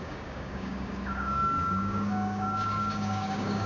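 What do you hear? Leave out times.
Construction machinery running steadily, a low engine hum with a steady high whine over it.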